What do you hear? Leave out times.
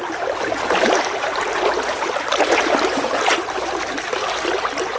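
Legs wading through thigh-deep stream water, a steady run of sloshing and splashing.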